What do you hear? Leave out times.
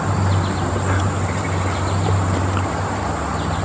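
Backyard ambience of insects trilling: a steady high-pitched drone, over a low steady hum and faint rustling.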